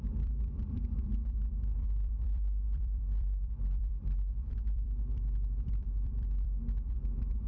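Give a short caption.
Chevrolet El Camino driving, heard from inside the cab: engine and road noise with a heavy, constant low rumble.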